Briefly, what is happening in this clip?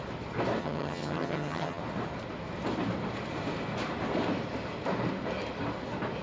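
Cabin of a JR East 719 series electric train running at speed: a steady rumble of wheels on rail with repeated clicks of the wheels over rail joints.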